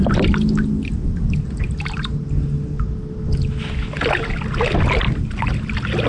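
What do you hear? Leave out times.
A kahawai being landed by hand on a kayak: irregular knocks, splashes and rustles of the fish, water and gear against the hull, over a low steady rumble of wind and water.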